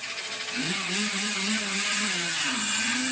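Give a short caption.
Small two-stroke dirt bike engine running and being revved, its pitch rising and falling several times.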